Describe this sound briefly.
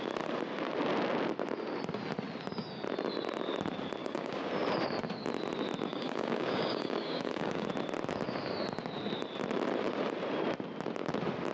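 Fireworks display: a dense, continuous run of bangs and crackling from bursting aerial shells.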